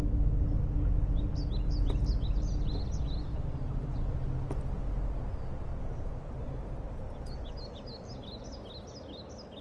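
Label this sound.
birds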